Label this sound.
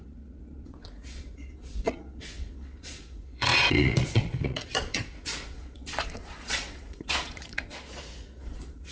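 slow cooker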